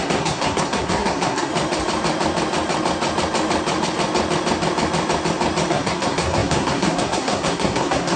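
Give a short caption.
CNY E960 computerized embroidery machine running, its needle stitching at a fast, even rate.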